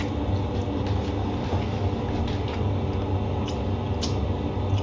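A steady low hum, with faint light clicks and scrapes of a utensil in a frying pan of pasta.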